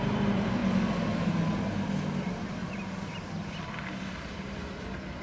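A large bus's engine running as the bus drives slowly past: a steady hum that grows slightly quieter as it goes.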